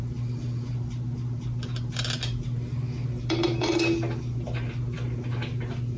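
Steel head bolts clinking and scraping against the cast-iron cylinder head as they are set into their holes and started by hand. There are two short metallic rattles, about two seconds in and a louder one about three and a half seconds in, over a steady low hum.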